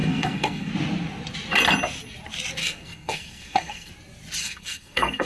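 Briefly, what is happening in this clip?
Scattered metal clinks and knocks of hand tools and parts against a John Deere tractor's PTO cover and rear housing as the cover is fitted.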